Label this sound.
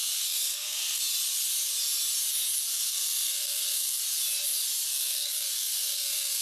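angle grinder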